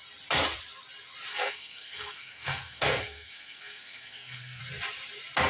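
Metal spatula scraping and knocking against a wok as chicken pieces are stirred and turned, over a faint sizzle of frying. About seven strokes, three in quick succession near the end.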